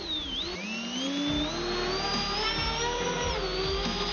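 Electric ducted fan of an RC airboat whining under power on a 4-cell battery. Its pitch dips briefly, then climbs steadily for a couple of seconds as the throttle is opened, and eases off slightly near the end.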